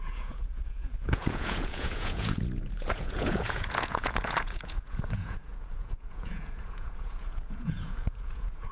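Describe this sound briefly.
Ocean sounds on a windy outdoor microphone.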